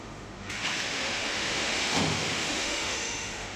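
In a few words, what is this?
dough sheeter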